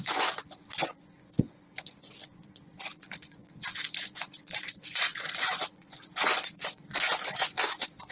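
Trading-card packs and cards being handled by hand: wrappers crinkling and tearing and cards sliding against each other, in short irregular rustles.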